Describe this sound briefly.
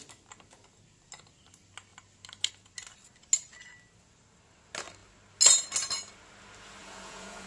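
Small metallic clicks and clinks of a hand tool and screws while a side cover is unscrewed and taken off a Siruba industrial buttonhole sewing machine.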